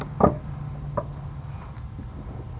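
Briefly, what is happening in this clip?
Pliers and metal carburetor parts handled on a workbench: scattered sharp clicks and knocks over a steady low hum.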